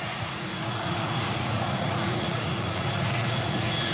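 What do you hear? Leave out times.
Boeing VC-25A's four General Electric CF6-80C2 turbofans running at taxi power: a steady jet whine with a high tone over a low rumble.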